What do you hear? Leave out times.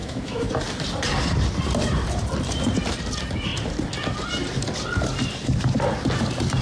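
Vizsla puppies' claws clicking and tapping on a hardwood floor as they scamper about, in an uneven scatter of light steps.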